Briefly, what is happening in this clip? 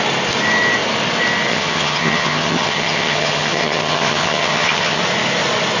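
Ponsse Elephant King forwarder's engine running steadily as the machine drives, with its reversing alarm beeping in a steady repeating pattern. A few sharp knocks come through.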